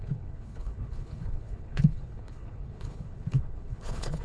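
Trading cards being handled in the hand: cards sliding and flicking against each other, with a few soft knocks. Near the end comes a crinkle of pack wrapping.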